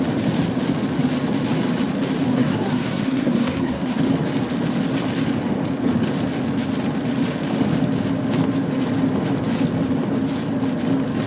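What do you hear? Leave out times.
Steady in-car road noise while driving on a rain-soaked highway in heavy rain: a low drone with hiss from tyres and spray on the wet road and rain on the car.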